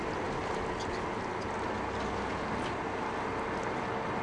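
Boat engine running steadily as the boat motors slowly forward, with a steady hum and the rush of water and wind around the hull.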